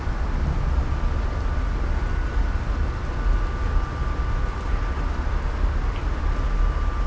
small pond, Shoseien garden, Kyoto - rain